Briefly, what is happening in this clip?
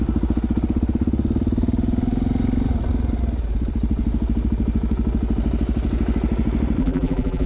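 Supermoto motorcycle engine heard from on board as the rider pulls away and rides along, the engine note rising and falling with the throttle.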